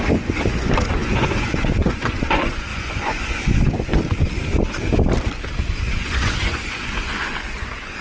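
Mountain bike ridden fast over bare rock: a run of knocks and thumps as the wheels and suspension hit the rock, the heaviest about one and a half, three and a half and four and a half seconds in, over a steady rumble of tyre and wind noise on the microphone.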